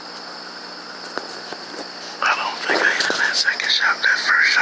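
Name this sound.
whisper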